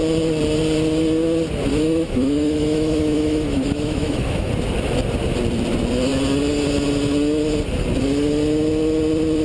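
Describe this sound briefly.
A Suzuki RM250's single-cylinder two-stroke engine at full ride. Its note climbs sharply, breaks off and climbs again over and over as the bike is run hard through the revs.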